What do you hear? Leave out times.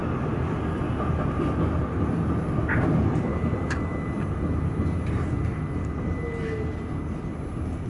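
Duewag tram running along its tracks, heard from inside the car: a steady rumble with a thin high tone that comes and goes and a few sharp clicks.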